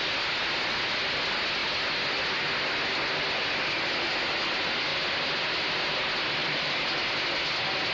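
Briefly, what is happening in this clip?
PET bottle label remover machine running wet, with water spraying and pouring down its housing: a loud, steady rushing noise.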